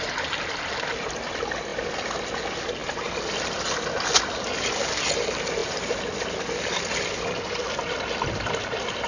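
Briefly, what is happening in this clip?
Steady trickle of running water, with a few soft clicks and brief swells in level.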